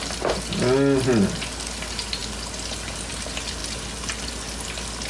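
Catfish pieces deep-frying in oil in a cast-iron Dutch oven: a steady sizzle with scattered small pops and crackles. A short hummed sound from a man's voice comes about half a second in.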